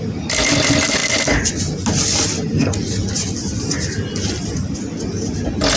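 Industrial flatbed sewing machine stitching a zipper onto a fabric band. It runs in two short bursts of about a second each: the first about half a second in, the second near the end.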